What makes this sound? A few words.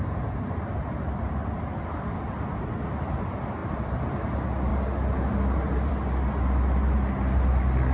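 traffic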